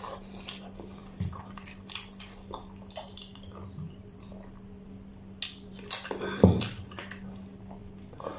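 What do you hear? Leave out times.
Close-up chewing and wet mouth noises of a person eating rice and mutton curry by hand, short irregular clicks and smacks, over a steady low hum.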